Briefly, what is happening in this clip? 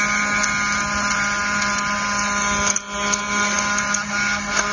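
Small battery-powered DC motor of a homemade 3D-printed handheld vacuum running with a steady hum.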